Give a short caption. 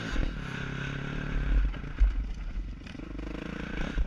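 Motocross bike engine revving hard and easing off again and again as it is ridden around a dirt track, with scraping and clattering knocks throughout and rumbling buffeting on a helmet-mounted camera.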